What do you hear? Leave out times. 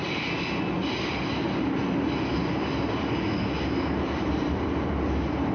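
MTR Tsuen Wan Line M-Train under way: steady, loud running noise of the train.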